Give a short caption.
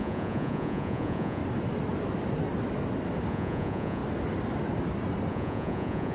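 Steady, loud rushing of water with no break or change.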